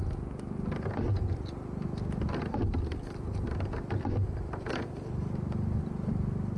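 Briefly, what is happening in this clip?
Handling noises from a fiber cable coil and a roll of tape in a plastic kayak: scattered clicks, knocks and scrapes.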